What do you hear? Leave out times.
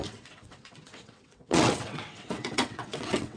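Pry bar forced into the lid seam of a BillConch small biometric gun safe: a long run of metal clanks, knocks and scraping as the tool is levered and reset, with a few short pauses.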